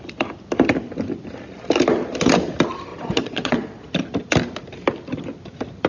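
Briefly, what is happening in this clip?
Irregular plastic clicks, taps and knocks of Playmobil hockey figures and a puck being moved by hand on a plastic tabletop rink.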